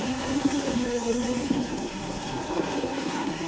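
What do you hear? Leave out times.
Razor Crazy Cart XL electric drift kart being driven: its electric drive motor whines.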